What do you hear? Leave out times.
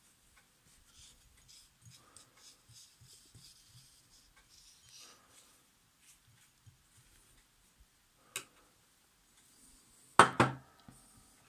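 Cloth rubbing and wiping on a sewing machine's plastic handwheel as it is cleaned, with faint scratching throughout. A few sharp knocks come through.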